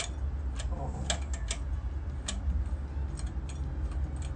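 Combination dial of a Chubb safe lock being turned by hand, giving irregular light clicks as a new combination is entered to reset it. A low steady hum runs underneath.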